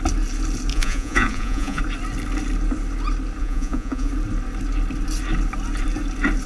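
Steady low rumble of the moving tour boat under way, with scattered splashes from water cannons. Near the end a burst of water spray hits right at the camera.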